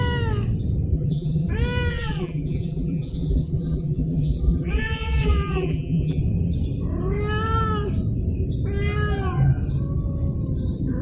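Domestic cat meowing six times. Each meow is about a second long and rises then falls in pitch.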